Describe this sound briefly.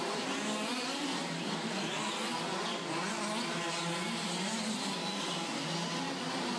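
Several large-scale RC cars' Zenoah petrol two-stroke engines running together in a race, each revving up and down so their pitches overlap and wander, echoing in a large hall.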